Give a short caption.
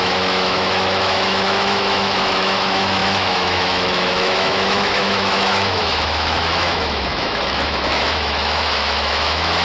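A river tourist boat's engine running loud and steady.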